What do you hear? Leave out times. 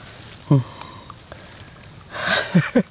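A man's short wordless grunts and exclamations.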